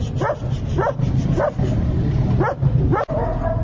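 A German Shepherd barking five times in under three seconds, each bark short and falling sharply in pitch.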